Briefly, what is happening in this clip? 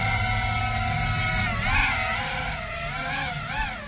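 Whine of a 3-inch FPV quadcopter's RotorX 1404 6500kv brushless motors spinning Gemfan 3028 props. It holds steady.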